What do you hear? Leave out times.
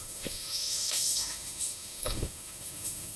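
Chopped onions sautéing in hot oil in a pressure cooker: a steady sizzle with scattered pops and crackles.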